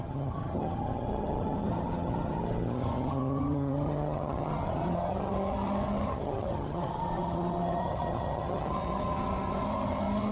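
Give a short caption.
Race car engine at full racing load, its pitch climbing through each gear and dropping at each upshift.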